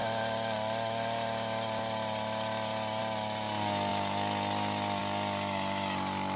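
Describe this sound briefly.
Handheld earth auger's small two-stroke petrol engine idling.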